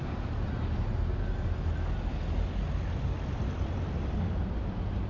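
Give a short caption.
City road traffic passing on a busy street, a steady noise of cars and tyres, with low wind rumble on the microphone.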